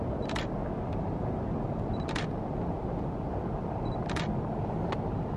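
A DSLR camera's shutter fires three times, about two seconds apart, each just after a short high focus-confirm beep; a few fainter clicks follow near the end. Under it runs a steady rushing background noise.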